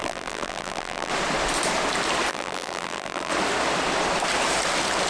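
Steady rush of a small creek's flowing water, an even hiss with no breaks. Near the end a short, steady, higher tone rises briefly above it.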